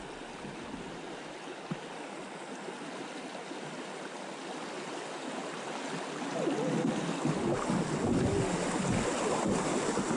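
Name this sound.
river water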